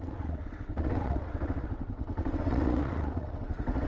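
A 2003 Kawasaki KLR650's 651 cc single-cylinder four-stroke engine running on choke, warming up after starting. It grows a little louder in the first second, then holds steady.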